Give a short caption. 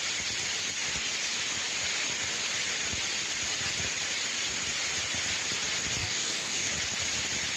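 Steady heavy rain, a dense, even hiss.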